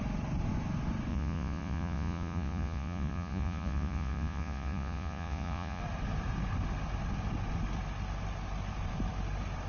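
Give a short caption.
Diesel farm tractor engines running steadily under load.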